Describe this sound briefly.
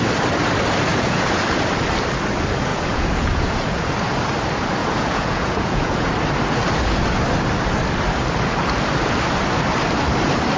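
Steady rushing water noise picked up by a camera held underwater, swelling a couple of times.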